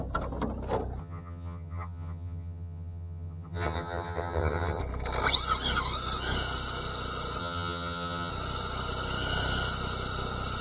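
Team Associated DR10 RC drag car's brushless motor and freshly re-geared spur and pinion drivetrain running with the car held in place, giving a loud, steady high-pitched whine from about halfway in that wavers as the throttle shifts near the end. Before it, a few sharp clicks of the car being handled.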